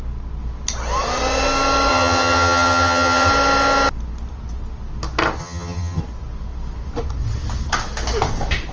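Small handheld heat gun clicked on, its fan motor spinning up to a steady whine over rushing air for about three seconds as it warms the shellacked grip section of a vintage fountain pen, then cutting off suddenly. Light clicks and knocks of handling follow.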